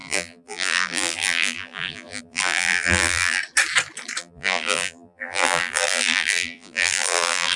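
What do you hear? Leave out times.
Assembling a softbox: the nylon fabric rustles and crinkles in short bursts while thin metal rods click and knock against the aluminium speed ring.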